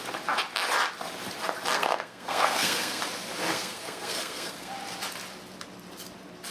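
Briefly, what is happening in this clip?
Hands digging through foam packing peanuts and bubble wrap in a cardboard box, giving irregular bursts of rustling and crunching.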